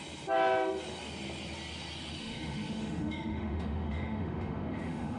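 A diesel freight locomotive's air horn gives one short, loud blast about half a second in. The iron-ore train then keeps passing, a steady rumble of locomotive engines and steel wheels on the rails.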